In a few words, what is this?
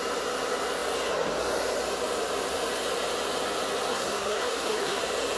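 hair dryer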